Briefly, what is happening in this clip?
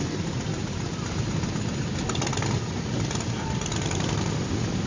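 Engines of a slow-moving column of many motorcycles running together, making a steady low noise.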